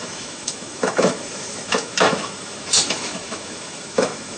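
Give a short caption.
Light, irregular clicks and taps of plastic electrical connectors and wiring-harness clips being handled and pushed home on a car engine's harness.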